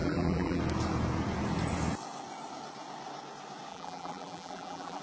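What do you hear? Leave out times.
Heavy truck's engine and road noise as it hauls a lowboy trailer along the road.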